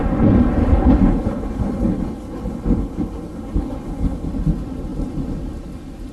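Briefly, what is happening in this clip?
Thunderstorm recording.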